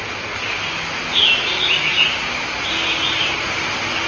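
Steady hiss and bubbling of air-lift sponge filters aerating rows of fish tanks, over a faint low hum. Short high bird calls come in about a second in and again near three seconds.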